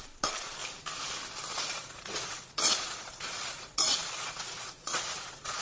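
Perforated metal spoon stirring and scraping dried red chillies around a metal kadai while they dry-roast: a series of scraping, rustling strokes, some starting sharply.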